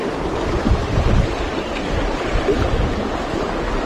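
Shallow river running over stones, a steady rush of water, with uneven low rumbles of wind on the microphone.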